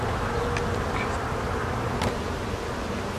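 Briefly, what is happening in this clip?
Honeybees buzzing steadily around open hives.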